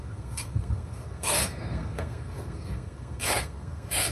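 Compressed charcoal stick swept across newsprint in four short hissing strokes, the loudest about one and a half seconds in.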